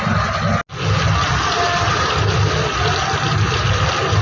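A wok of vegetables and chicken in oyster sauce simmering on the stove: a steady bubbling hiss, with a brief break about a second in.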